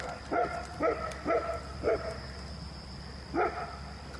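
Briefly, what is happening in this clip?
Repeated animal calls.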